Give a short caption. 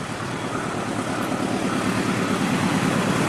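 Diesel-hauled fuel-tank freight train.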